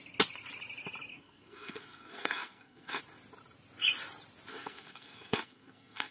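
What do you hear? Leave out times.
Machete chopping into a coconut.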